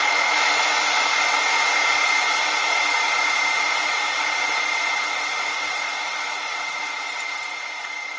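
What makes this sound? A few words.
TIG welder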